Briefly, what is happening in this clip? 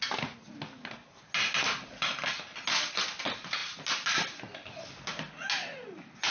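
A series of sharp clacks and knocks, some in quick runs of several: a floor hockey stick striking the ball and slapping the hard floor in a small room.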